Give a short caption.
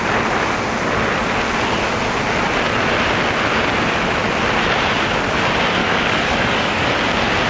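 FPV drone's electric motors and propellers humming at a steady pitch, picked up by the onboard camera.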